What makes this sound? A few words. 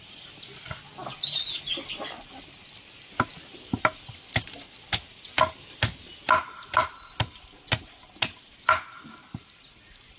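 chopping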